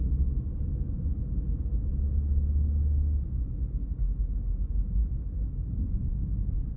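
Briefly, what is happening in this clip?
Car driving along a road: a steady low rumble of engine and tyre noise.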